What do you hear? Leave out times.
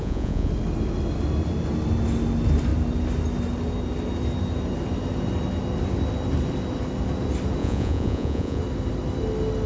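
Interior ride noise of a LiAZ-5292.65 city bus under way.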